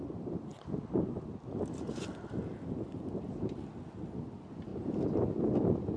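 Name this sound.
wind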